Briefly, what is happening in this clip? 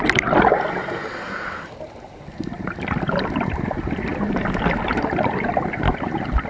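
Scuba diver breathing through a regulator underwater.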